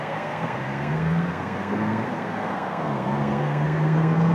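A train running, with a low motor hum that rises in pitch several times over a steady running noise, strongest in a long rise over the last second and a half.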